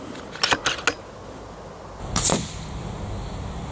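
Air rifle being worked and fired: a quick cluster of sharp clicks about a second in, then a louder single crack about two and a half seconds in.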